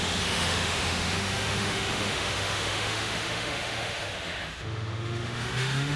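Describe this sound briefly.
Off-road 4x4 engine pulling steadily under load through deep mud and water, with a heavy wash of splashing and churning mud.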